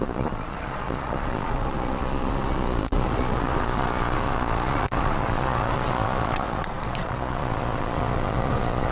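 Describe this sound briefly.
Mitsubishi Fuso FE180 medium-duty truck's diesel engine idling steadily, heard from inside the cab, with a few light handling clicks.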